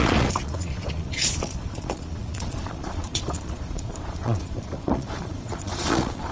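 Tent being pitched: a brief rustle of tent fabric, then faint, scattered light clicks and clinks as the poles are handled and fitted.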